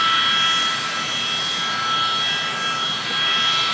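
Boeing 737-200's Pratt & Whitney JT8D turbofan engines running at high thrust on the takeoff run: a steady, loud jet roar with high whining tones, swelling and easing a little.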